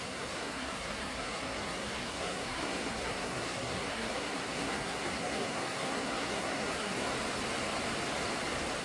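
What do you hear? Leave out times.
Heavy rain pouring steadily onto a puddled yard and roof, a dense even hiss.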